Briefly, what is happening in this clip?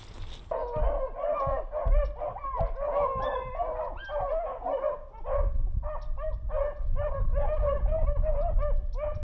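Several rabbit-hunting dogs baying together in a dense, continuous chorus.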